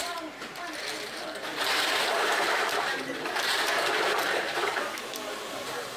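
Plastic casino chips clattering as a pile of chips is gathered and sorted by hand, in two busy rattling bursts about two and four seconds in.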